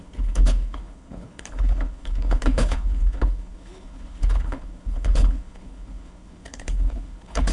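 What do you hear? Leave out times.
Typing on a computer keyboard: irregular keystrokes in short bursts with pauses between them.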